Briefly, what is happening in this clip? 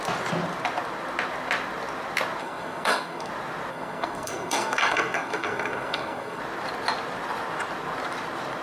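Scattered small clicks, taps and short scrapes of metal and hard plastic as a laptop's copper CPU heatsink is handled and seated in the open case, over a faint steady hiss.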